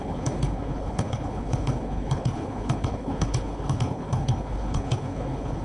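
Rapid, irregular clicking of computer controls while paging through photos, about three to four clicks a second and often in quick pairs.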